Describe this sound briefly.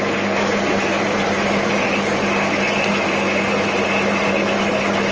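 Aquarium pump running with a steady low hum and an even rush of moving water.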